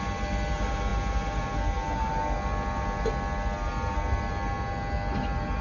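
Stationary LNER InterCity 225 electric train giving off a steady electrical hum and whine, several held tones at once over a low rumble.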